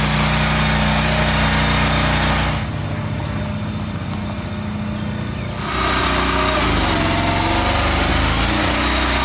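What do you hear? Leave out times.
Small engines running steadily, in a series of short edited cuts.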